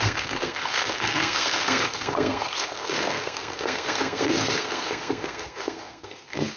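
Plastic-film-covered diamond painting canvas and its paper wrapping rustling and crinkling as they are folded and rolled up by hand; the rustling fades near the end.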